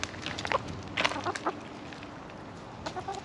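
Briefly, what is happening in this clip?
Backyard hens clucking.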